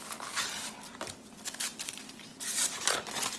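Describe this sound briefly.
Jamaican dollar banknotes rustling and flicking as they are counted by hand.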